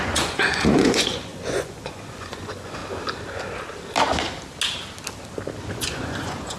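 A person chewing and biting into raw lemon wedges, close to the microphone: scattered short, wet mouth noises and clicks, the loudest about half a second in.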